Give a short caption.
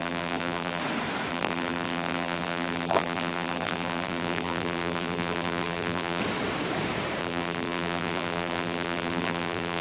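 Shallow forest stream running steadily, with scattered small splashes and knocks of hands working in the water.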